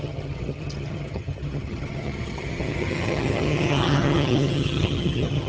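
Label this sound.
vehicle engine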